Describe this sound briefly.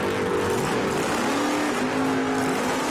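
Drag car launching off the line and accelerating down the strip, its engine note climbing and dropping back at each of several gear changes.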